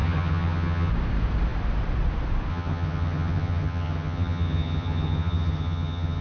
cologne, mediapark, brücke
On the bridge that leads over a small artificial lake on a late afternoon. Some mellow wind and some passengers.
soundmap nrw - social ambiences - sound in public spaces - in & outdoor nearfield recordings
mediapark, bridge, September 2008